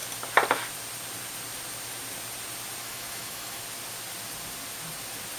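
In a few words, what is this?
room tone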